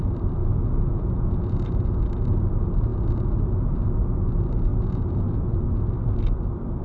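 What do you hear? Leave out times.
Steady tyre and road noise with a low engine drone, heard from inside a car cruising at highway speed, with a few faint ticks now and then.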